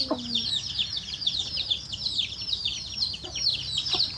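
Many small birds chirping together, a constant run of short, high, falling chirps coming several a second.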